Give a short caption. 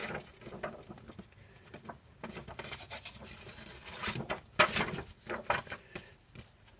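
Paper CD booklet being unfolded and handled, rustling and crinkling, with light clicks and taps from handling a plastic CD jewel case.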